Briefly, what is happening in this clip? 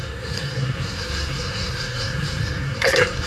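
Small metal repair tools clicking and tapping against an iPhone's parts as it is taken apart.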